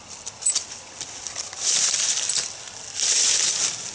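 Rustling and crunching of dry leaves and frozen ground as a dog-proof raccoon trap is worked into the ground by gloved hands, in a few short bursts with a sharp click about two seconds in.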